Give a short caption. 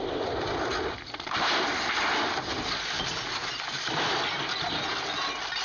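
Rally car crashing off the road and rolling over: crunching, scraping impacts over a steady rough noise.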